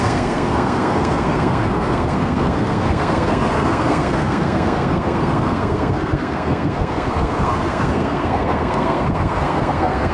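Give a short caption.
Hanshin electric train running across a steel truss river bridge: a steady distant rumble blended with road traffic noise.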